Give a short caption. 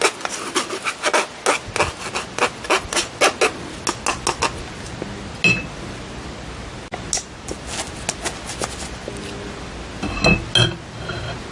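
Wooden spoon scraping and pressing hard-boiled egg through a stainless-steel mesh sieve over a stainless-steel bowl.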